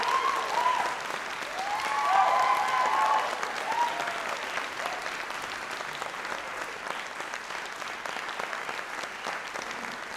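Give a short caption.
Audience applauding steadily.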